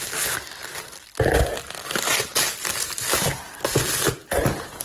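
Plastic bubble wrap crinkling and rustling as a hand rummages among bottles and boxes in a cardboard shipping box, with the loudest crunch about one and a half seconds in and another a few seconds later.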